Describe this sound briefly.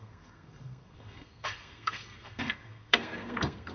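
Hand tools and metal rear-suspension parts knocking, clicking and scraping in irregular clusters while a coil spring is compressed and removed.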